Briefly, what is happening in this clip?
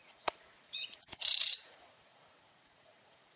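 Birds calling in short bursts of chirps and whistles.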